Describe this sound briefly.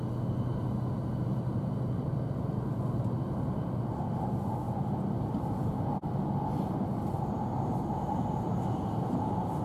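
Tohoku Shinkansen train running steadily, heard inside the passenger cabin: an even, unbroken low rumble of wheels and running gear.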